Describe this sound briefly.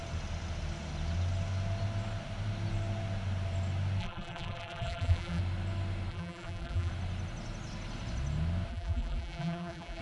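Caterpillar 573C tracked feller buncher's diesel engine running under changing load, its pitch repeatedly rising and falling.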